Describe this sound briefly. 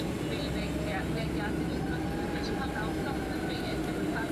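Steady cabin noise of a Boeing 757-300 taxiing, with the engines at idle.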